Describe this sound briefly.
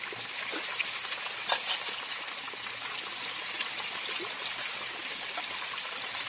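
Small stream trickling steadily over rocks, with a few sharp clinks and knocks of metal pots and plates being washed in it.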